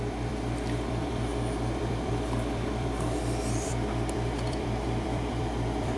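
Steady low motor hum, pulsing about five times a second, with a few faint metallic clicks of a lock pick working the pins of a euro cylinder lock.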